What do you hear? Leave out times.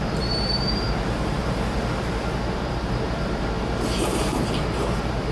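A person slurping instant cup noodles with chopsticks.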